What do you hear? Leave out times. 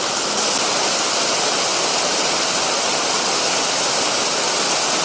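Spring-fed mountain stream running over rocks: a steady wash of water noise that changes slightly in tone a few times.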